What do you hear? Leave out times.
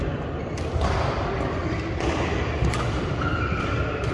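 Badminton rally.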